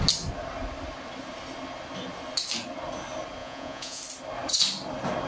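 E7018 stick-welding electrode being tapped on steel plate at too low a current: four brief crackling hisses of an arc that flashes and dies at once, as the rod keeps sticking instead of holding an arc. A steady hum runs underneath.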